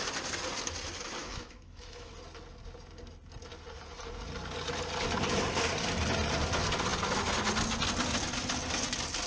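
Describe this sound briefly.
A microwave oven dragged on a rope behind a moving van, scraping and clattering over a gravel dirt road, mixed with the van's engine and road noise.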